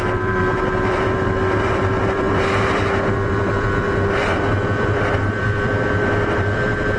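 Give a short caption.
2009 Honda CBR1000RR's inline-four engine under hard acceleration at very high road speed.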